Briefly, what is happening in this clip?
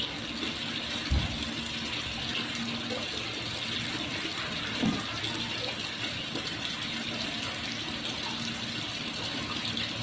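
A steady rushing hiss, with a few soft thumps as kittens pounce and scramble around a cardboard box on a tiled floor.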